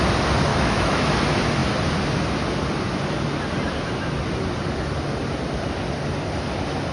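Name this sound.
ocean surf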